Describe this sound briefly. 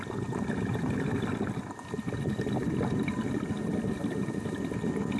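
Scuba diver's breathing through a regulator, heard underwater.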